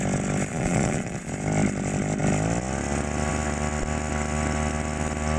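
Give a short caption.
Shindaiwa two-stroke brush-cutter engine running.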